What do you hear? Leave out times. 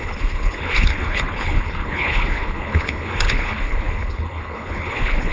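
Mountain bike descending a dirt trail at speed: wind buffeting the helmet camera's microphone with a constant low rumble, tyres rolling over dirt, and frequent clattering knocks from the bike over bumps and roots.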